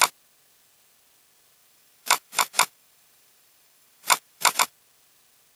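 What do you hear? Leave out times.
Computer mouse button clicking: ten sharp clicks in quick groups of two or three, with dead silence between them.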